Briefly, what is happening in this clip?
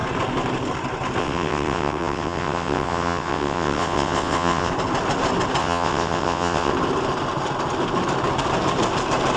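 Fowler agricultural steam traction engine No. 9689 running as it approaches.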